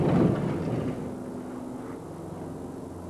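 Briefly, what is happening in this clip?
Sliding glass patio door rolling along its track, with sharp knocks from the frame and latch.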